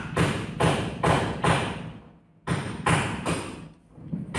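A steady series of sharp thuds, about two to three a second, in two runs with a short pause between them.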